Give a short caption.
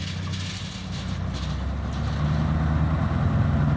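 Scania T500 truck's V8 diesel engine running, its low note shifting as the truck moves.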